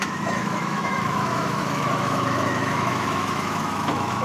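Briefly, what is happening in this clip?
A small engine running steadily, with an even low hum and a higher whine above it.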